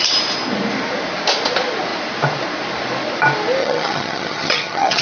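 A handful of sharp clicks and knocks, scattered irregularly, with faint voices in the background.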